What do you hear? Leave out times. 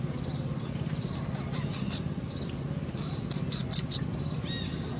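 Small birds chirping in quick, repeated short calls.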